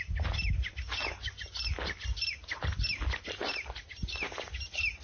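A small bird chirping over and over in short, falling high notes, two or three a second. Footsteps crunch through dry scrub and wind rumbles on the microphone underneath.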